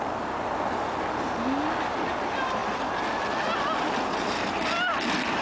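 Plastic sled sliding down packed snow with a steady hiss that slowly grows louder as it comes closer. A child gives short high squeals about three and a half and four and a half seconds in.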